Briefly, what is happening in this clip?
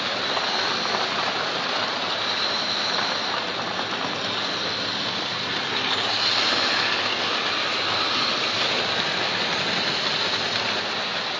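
Several model railway trains running at once on the track, their motors and wheels making a steady, even rushing noise.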